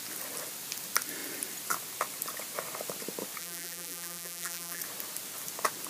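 A small dog faintly chewing and gnawing on a pig's trotter, with irregular soft clicks and crunches of its teeth.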